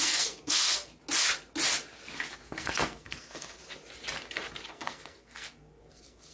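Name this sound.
spray bottle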